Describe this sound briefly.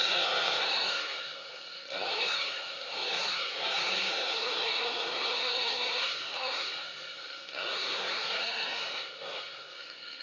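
Stihl top-handle chainsaw revved in repeated bursts, each climbing to full speed and falling back.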